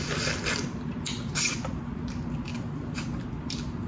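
Boiled crawfish being peeled and eaten by hand: irregular small cracks and clicks of shell, with wet sucking and mouth sounds that are densest in the first second. A faint steady hum runs underneath.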